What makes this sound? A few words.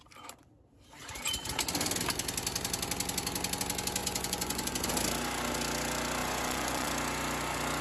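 small engine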